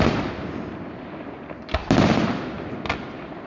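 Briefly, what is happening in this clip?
Large aerial fireworks display.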